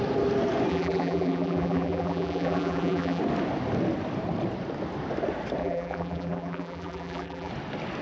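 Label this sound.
wind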